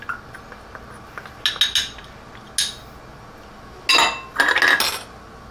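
Metal spoon clinking and tapping against a container and the rim of a stockpot while powder is scraped out: a few sharp clinks, then a louder run of clattering clinks with a short ring about four seconds in.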